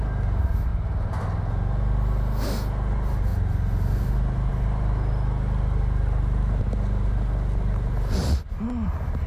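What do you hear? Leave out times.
A small motor scooter being ridden.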